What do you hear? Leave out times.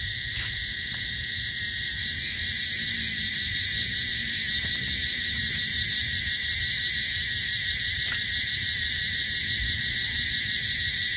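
Dense evening chorus of insects.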